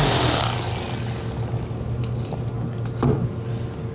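Random-orbit sander switched off and winding down, its pitch falling and fading within the first second. A faint steady hum follows, with a single knock about three seconds in as the sander is set down on the bench.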